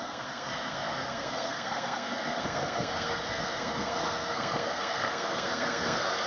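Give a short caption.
Farm tractor's diesel engine running steadily as it tows a box scraper, growing louder as it comes closer.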